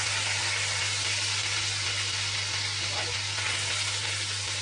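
Seasoned steaks sizzling in hot fat in a cast-iron skillet while tongs lift them out of the pan, a steady hiss with a low hum underneath.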